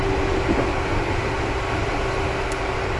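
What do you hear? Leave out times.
Interior running sound of a Seibu 2000 series electric multiple unit: a steady rumble from the wheels and running gear with a constant low hum, the train moving at an even pace.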